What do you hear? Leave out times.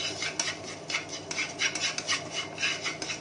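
Wooden chopsticks stirring and scraping sesame seeds around a dry nonstick frying pan as the seeds are toasted. It is a continuous, quick scratching and rattling of seeds and wood against the pan, over a steady low hum.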